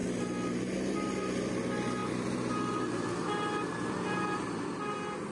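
JCB 3DX backhoe loader's diesel engine running steadily while the machine works, with short high beeps repeating through it.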